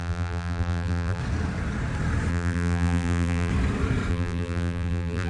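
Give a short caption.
Street noise with a steady low rumble of traffic.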